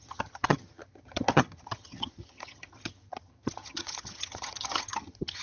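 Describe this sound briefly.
Plastic wrap and foil card-pack wrappers of an Upper Deck Series One hockey box being torn and crinkled by hand as the box is opened and a pack is ripped open: irregular bursts of crackling and tearing with short pauses between them.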